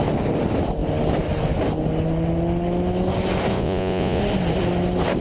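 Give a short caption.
Suzuki GSX-R 1000 inline-four engine running at highway cruise under rushing wind.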